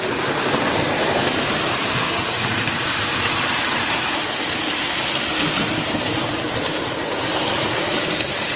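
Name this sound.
model train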